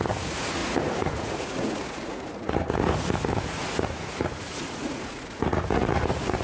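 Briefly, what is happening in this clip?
Röder 'Wirbelwind' bundle of 12 mm roman candles firing.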